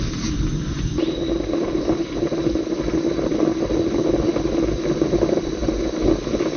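Compact camping gas stove burning under an aluminium mess tin: the steady hiss and rush of the flame, fuller and louder from about a second in.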